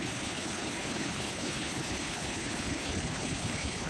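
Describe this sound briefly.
Snowmelt-fed waterfall and the rocky stream below it rushing, a steady hiss of falling water.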